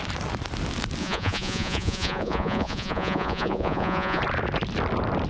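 Wind buffeting the microphone of a camera held out of a moving car's window in heavy rain: a loud, gusty rushing with a deep rumble under it.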